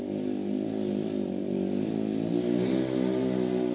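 Trail motorcycle engine running, its revs wavering and climbing a little near the end.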